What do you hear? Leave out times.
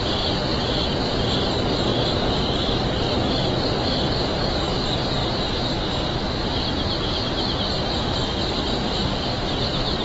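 Insects trilling steadily in a high, pulsing chorus over a low, steady distant hum.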